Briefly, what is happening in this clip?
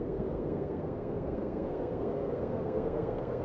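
A steady, even rushing noise with no tones, rhythm or separate events, strongest in the low-middle range.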